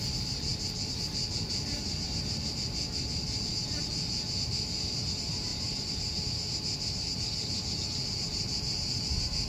#WLD2016
soundnotes: Sound of human activity more distant - "world slipping away", soundscape more varied, dogs bark in small farm, wind picks up made audible in re-forested area, distant human activity of hammer-like sound in marked Military area - once a fort, now a prison, Motacilla cinerea call, Cistocola juncidis call, reforested old quarries have an effect on the sound